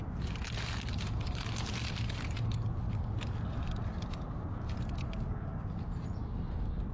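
A paper pastry bag crinkling as a flaky croissant is handled and bitten, with a dense run of crackles in the first half, over a steady low rumble.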